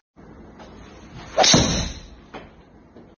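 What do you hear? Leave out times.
Golf clubs striking balls.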